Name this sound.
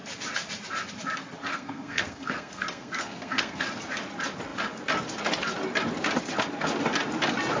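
steam locomotive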